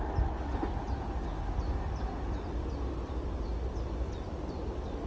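Low wind rumble on the microphone, with a small bird repeating short, high chirps that slide downward, two or three a second.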